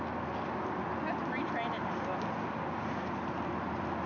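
Steady outdoor background noise at an even level, with a faint distant voice briefly a little over a second in.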